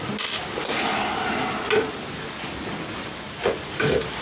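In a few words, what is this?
hand tool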